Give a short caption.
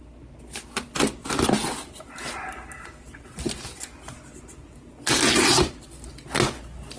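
Tape being torn from a cardboard package.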